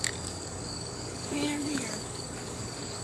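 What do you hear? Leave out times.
Insects chirping in a steady, pulsing chorus.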